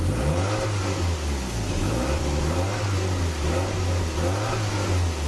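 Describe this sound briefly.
Toyota MR2 Turbo's turbocharged four-cylinder engine running.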